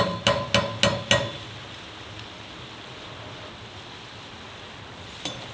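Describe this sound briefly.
Potato fries deep-frying in hot oil in a kazan.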